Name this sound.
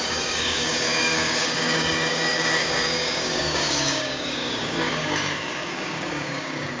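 table saw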